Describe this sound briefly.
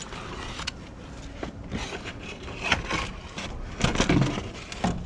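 Plastic cooling fan assembly and shroud being worked into place by hand in an engine bay: irregular clunks, clicks and short scrapes of plastic against the radiator and surrounding parts.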